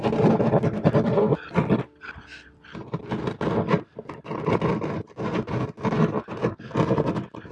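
Small hand saw rasping back and forth through the fibreglass cockpit floor of a sailboat in quick repeated strokes, with a short pause about one and a half seconds in. The cut is being widened past water-rotted core to reach solid core.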